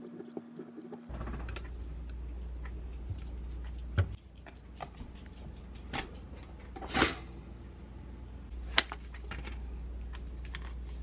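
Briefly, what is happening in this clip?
Kitchen utensil sounds: a knife and spoon clicking, tapping and scraping against a speckled enamelware bowl as Greek yogurt is scooped in and blueberries are stirred through it, in many separate short clinks.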